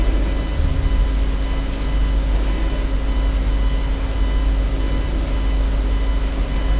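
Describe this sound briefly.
Steady low hum and rumble with a faint high electrical whine, and a few faint ticks scattered through it; no distinct sound event.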